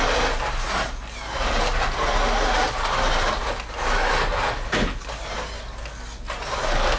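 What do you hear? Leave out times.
A vintage 1983 Radio Shack Tiger RC buggy running on a 2-cell LiPo in high gear: its electric motor and gears whir in repeated bursts as it accelerates, and its tyres scrub and slide on a hardwood floor.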